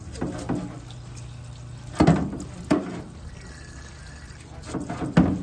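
Bosch 24 V starter's clutch being scrubbed with a brush in a parts-washer sink of cleaning oil: liquid splashing and sloshing, with several sharp knocks of the part against the tub partway through and a cluster near the end.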